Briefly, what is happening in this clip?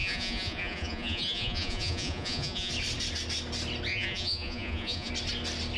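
A flock of budgerigars chattering, with many rapid, overlapping squawks and chirps.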